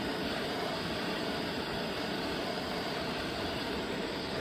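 Gas torch flame hissing steadily as it heats the rim of an alloy wheel for dent straightening.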